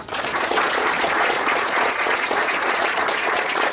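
Audience applauding: many people clapping, breaking out all at once and holding steady.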